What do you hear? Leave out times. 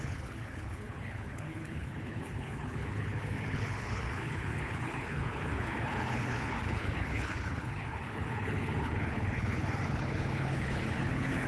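Steady road traffic noise with the hum of passing vehicle engines.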